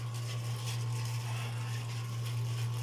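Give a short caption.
A steady low hum from a running machine, unchanging throughout, with a few faint clicks and rustles of things being handled.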